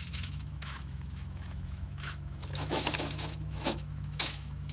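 Small motorcycle engine idling with a steady low hum, over which come a series of sharp metallic clinks and rattles, loudest near the end.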